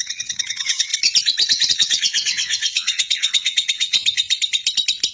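Lovebird singing a long, unbroken chatter of rapid sharp notes, about seven a second, in the continuous style called konslet. The chatter cuts off abruptly near the end.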